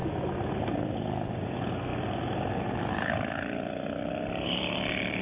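Harley-Davidson V-twin motorcycles riding past in a steady stream. Their engines make a loud, continuous rumble, with the pitch rising briefly around the middle as riders open the throttle.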